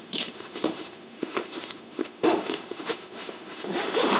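Hand rummaging inside a nylon camera bag's compartments: fabric rustling and scraping, with two sharp clicks in the first second.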